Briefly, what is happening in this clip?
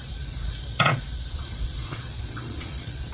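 Steady high-pitched whine of about 13 kHz from an ultrasonic speaker, driven by a homemade anti-bark device's 555-timer oscillator through an LM386 amplifier. The tone is set low enough to be audible.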